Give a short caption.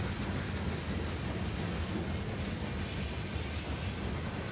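Freight train cars, mostly tank cars and boxcars, rolling steadily past at close range: a continuous low rumble of steel wheels on rail.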